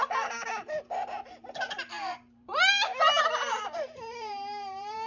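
Babies laughing and squealing in short high-pitched bursts, then one long drawn-out baby "aaah" held for about a second and a half near the end.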